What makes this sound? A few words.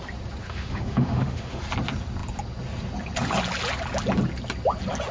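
water splashing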